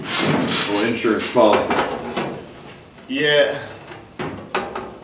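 A man's voice talking indistinctly, then a couple of light knocks and rubbing from a hand-formed sheet-steel panel being handled and test-fitted inside a car body.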